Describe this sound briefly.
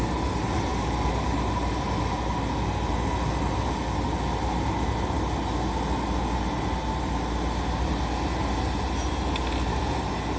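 Electric commuter train on the Keisei Chihara Line running along the track, heard from just behind the driver's cab: a steady low rumble of wheels and motors.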